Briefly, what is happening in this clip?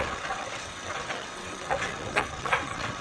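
Concrete flat roof tiles clacking against each other as they are lifted off a running tile conveyor and handed along, over the conveyor's steady low rumble. About half a dozen sharp knocks.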